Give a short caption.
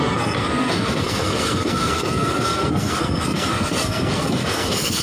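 Passenger train running at speed, heard from an open coach door: a steady rumble with wheel clatter over the rail joints, and a thin high squeal from the wheels held throughout.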